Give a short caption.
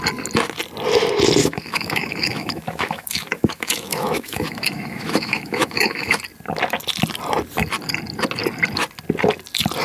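Close-miked eating of pork gukbap: wet chewing of broth-soaked rice and pork, with the spoon scraping and clicking against the ceramic bowl, in a dense run of irregular clicks and wet sounds.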